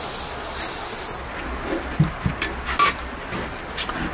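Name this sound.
cleaver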